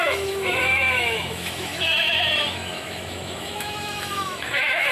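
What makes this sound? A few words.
livestock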